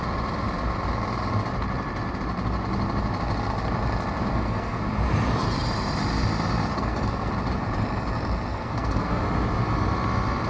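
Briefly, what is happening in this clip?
Vespa scooter's small engine running at road speed, heard from the scooter itself, with steady wind and road noise.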